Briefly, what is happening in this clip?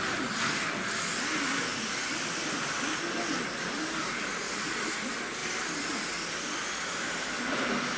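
Kyosho Mini-Z RC cars running laps: their small brushless electric motors whine, rising and falling in pitch as they speed up and brake through the corners, over a steady hiss of the running cars.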